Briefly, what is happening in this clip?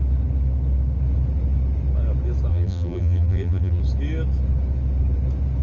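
Semi-trailer truck cruising on the highway, heard from inside the cab: a steady deep drone from the engine and the road.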